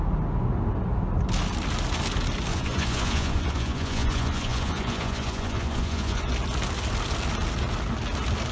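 A Lamborghini's engine running with a low drone, heard from inside the cabin. About one and a half seconds in, as the car drives out of a tunnel into a downpour, heavy rain and road spray start hitting the windscreen and body with a loud, steady hiss.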